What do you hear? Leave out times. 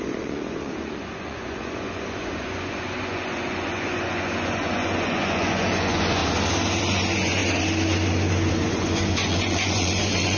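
Heavy diesel trucks climbing a steep hill close by. A Mitsubishi Fuso Fighter box truck passes with a steady high whine over its engine. After an abrupt cut, another truck engine grows louder as it comes up the grade.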